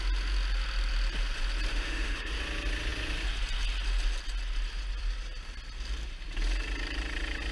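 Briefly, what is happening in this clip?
Kart engine running at race pace, heard from on board.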